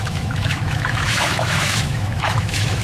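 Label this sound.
splashing water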